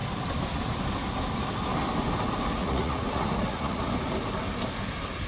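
Fire truck engine running steadily to drive the pump, a continuous low rumble with the hiss of the water stream mixed in.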